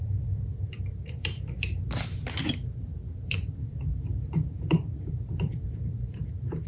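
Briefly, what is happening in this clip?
Small metal parts clicking, clinking and scraping as a gear train, side plates and wheels are handled and fitted together by hand, with busier spells of clatter, over a low steady hum.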